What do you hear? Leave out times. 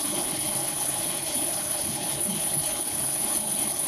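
Myford ML7 lathe running steadily.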